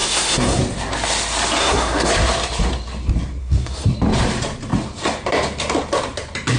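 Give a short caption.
Irregular clicks, knocks and rustling as breakfast things are handled in a kitchen.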